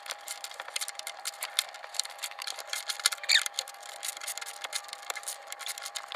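Hand ratchet clicking in quick, uneven strokes as it drives a screw into old wood, with a short squeak about halfway through.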